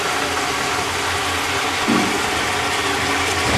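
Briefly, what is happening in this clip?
Chicken pieces and fried onions sizzling in hot oil in an aluminium pot: a steady hiss.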